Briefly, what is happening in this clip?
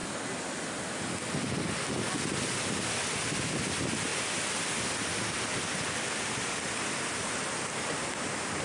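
Steady rushing of rain and wind, with wind gusting on the microphone every so often.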